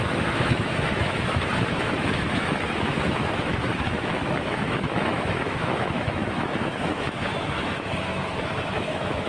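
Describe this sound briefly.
Yamaha Serow 250's single-cylinder engine running on the move, its pitch drifting slowly up and down, under a steady rush of wind over the microphone.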